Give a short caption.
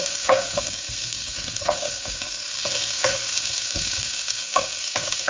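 Onion and ginger sizzling in hot oil in a wok while a spatula stirs them, with frequent sharp clicks and scrapes of the spatula on the pan.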